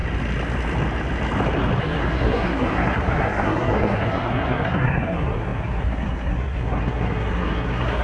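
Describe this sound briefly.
Paramotor engine and propeller running steadily in flight, with wind rushing over the microphone.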